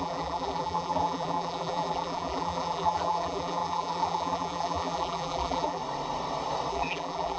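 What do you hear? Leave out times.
SECR H class 0-4-4 tank steam locomotive running along the line, heard from on the engine itself.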